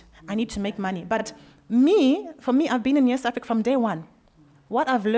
VHS, Hamm, Germany - Something is starting here...
these recordings were made during a workshop at the “Empowerment-Day” for Yes-Afrika e.V. on 5 July in Hamm. The forthcoming Yes-Afrika Women’s Forum and its celebratory playlist are outcomes of the women’s conversations you are listening to here....
Celebratory Playlist:
5 July 2014